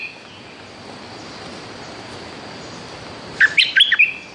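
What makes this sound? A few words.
bulbul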